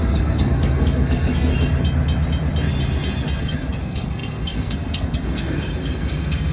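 Train rolling past at close range: a steady heavy rumble, with a regular light clicking of about three a second from about two seconds in.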